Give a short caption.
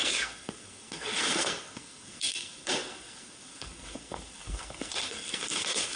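Shrink-wrap and cardboard of Panini Prizm baseball hobby boxes being torn open and handled, with crinkling of foil card packs: irregular rips, rustles and sharp taps.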